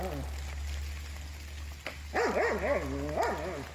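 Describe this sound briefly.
Steady rain pattering, with two short bursts of pitched, wavering vocal calls.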